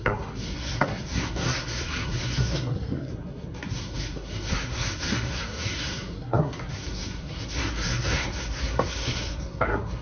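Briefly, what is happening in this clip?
Long thin wooden rolling pin (oklava) rolling and rubbing thin yufka dough sheets wrapped around it on a floured pastry mat. It makes a faint, steady rubbing swish, with a few soft knocks of the pin.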